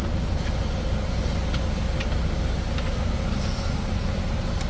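Steady low rumble of an idling semi truck, heard from inside the cab, with a faint steady hum over it.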